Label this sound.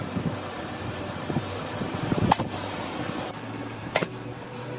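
nail gun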